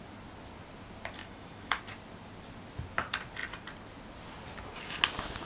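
Irregular light plastic clicks and knocks from a Catit Design Senses Play Circuit ball-track toy as a cat paws at it and its ball knocks in the hard plastic track; the clicks come in small clusters, the sharpest a little after five seconds in.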